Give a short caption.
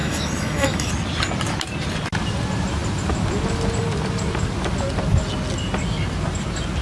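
Outdoor ambience.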